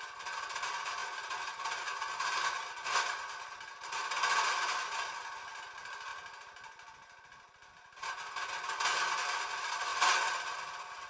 Sound effects > Objects / House appliances
Contact mic recording of knives and forks being banged. Recorded on zoom h2.